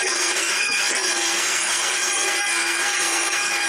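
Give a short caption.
Small handheld electric belt sander running against a painted wooden snare drum shell, sanding it down, with a steady motor whine.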